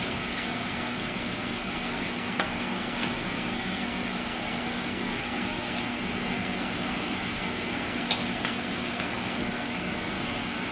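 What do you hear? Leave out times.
A few light clinks of metal spoons and food pieces touching a glass plate during plating.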